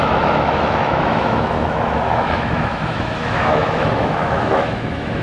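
Passenger hovercraft running across the water, its engines and twin ducted propellers giving a steady drone with a rush of air and spray.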